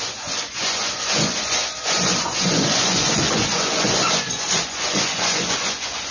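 A dog tearing open a wrapped present: wrapping paper crinkling and ripping in irregular bursts as she pulls it apart with her mouth and pins it with her feet.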